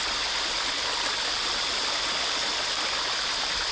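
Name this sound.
river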